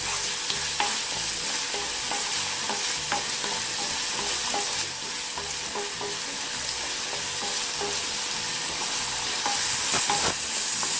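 Chopped onion, green chilli and curry leaves sizzling in hot oil in a nonstick pan while a wooden spatula stirs them, knocking and scraping against the pan about twice a second.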